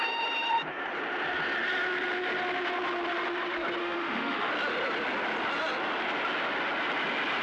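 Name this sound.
train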